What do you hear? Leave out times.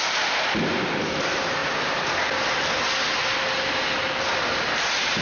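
Ice hockey practice: a steady wash of skates scraping the ice, broken by knocks and thuds of sticks and pucks.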